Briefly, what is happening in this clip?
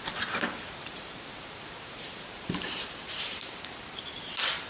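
Scattered small clicks and taps of an Extrema Ratio BD4 Lucky folding knife's metal parts being handled during reassembly.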